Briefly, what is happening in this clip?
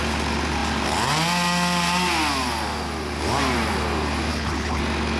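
Chainsaw cutting tree branches, revved up and down in repeated short bursts.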